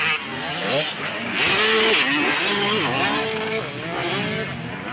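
Several motocross dirt bikes racing, their engines revving up and down over and over as they take the track's jumps; loudest around two seconds in.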